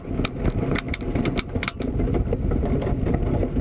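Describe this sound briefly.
Iceboat runners rumbling and rattling over lake ice while under sail, picked up through the boat-mounted camera, with a steady rush and many small clicks and knocks throughout.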